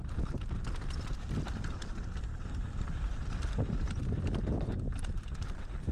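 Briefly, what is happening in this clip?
Downhill mountain bike running fast over a dirt trail: a steady rumble of wind on the microphone and tyres on dirt, with a constant clatter of short knocks and rattles as the bike goes over bumps.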